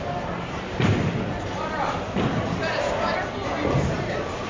Brookpark Rd, Cleveland, OH, USA - Rollhouse Parma
At the bowling alley with the recorder on the table behind the lane while playing a full game.
2 February 2022, 18:30